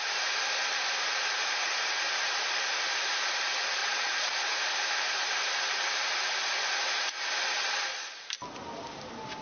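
A steady, even hiss with a few faint clicks, cutting off abruptly about eight and a half seconds in.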